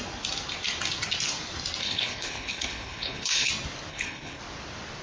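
Computer keyboard typing: a quick, irregular run of light key clicks, with one louder click near three and a half seconds in, stopping shortly after.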